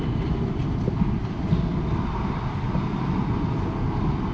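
Luggage trolley wheels rolling over a hard terminal floor: a steady low rumble.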